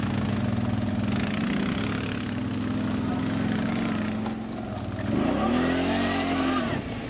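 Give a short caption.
Quad bike (ATV) engine running on a rough dirt trail, revving up and easing off again several times.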